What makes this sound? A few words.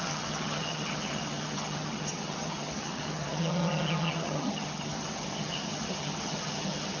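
animal call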